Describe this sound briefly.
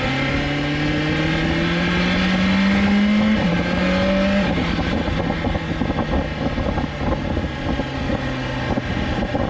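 2020 BMW S1000XR's inline-four engine pulling through the gears.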